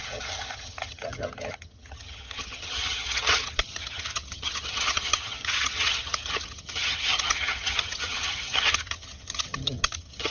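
Coarse rock salt on salt-crusted tilapia crackling and popping over a charcoal grill as it meets the heat: a dense run of many small sharp pops.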